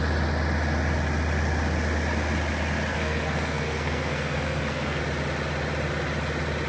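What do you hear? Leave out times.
Steam locomotive and train rolling past.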